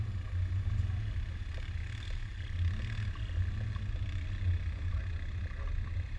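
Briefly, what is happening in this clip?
Land Rover Discovery 2 driving slowly along a rutted dirt trail, its engine and drivetrain giving a steady low rumble.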